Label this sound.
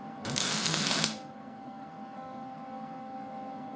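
welder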